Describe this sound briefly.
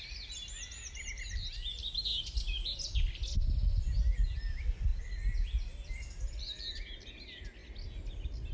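Dawn chorus: many songbirds sing and call over one another throughout.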